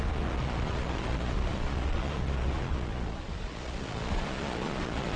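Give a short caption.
Hurricane-force eye-wall wind blowing hard and buffeting the microphone.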